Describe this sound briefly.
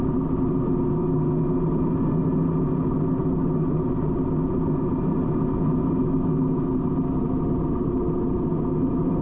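Harley-Davidson V-twin engine running steadily at highway cruising speed, its pitch holding level, under a constant rush of wind and road noise at the fairing.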